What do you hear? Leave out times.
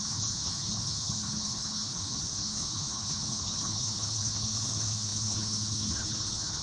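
Steady, high-pitched droning of an insect chorus, slowly swelling, with a faint low hum coming and going beneath it.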